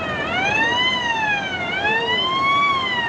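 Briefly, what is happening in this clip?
Vehicle horns honking in many short blasts at several pitches, from the tractors in the parade.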